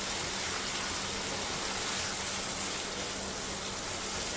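Onion paste and ground spices frying in hot oil in a pan while being stirred: a steady sizzling hiss.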